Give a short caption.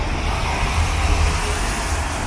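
Steady low rumble and hiss of passing vehicles.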